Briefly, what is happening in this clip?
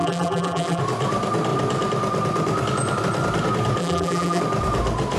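CNY E900 portable embroidery machine stitching a design: fast, even needle clatter over a motor whine that steps up and down in pitch several times as the stitching speed changes.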